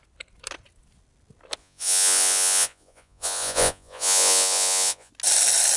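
Socket ratchet wrench clicking as it runs the intake manifold bolts down, in four strokes of close to a second each starting about two seconds in, after a few light clicks of the bolts being started.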